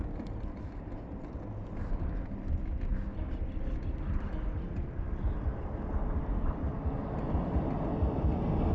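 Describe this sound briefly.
Wind rumbling on the microphone of a moving bicycle, with a motor vehicle passing close by.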